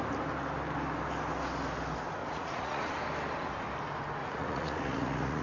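Steady road traffic: a low engine drone from vehicles on the road, its pitch shifting a few times as vehicles come and go.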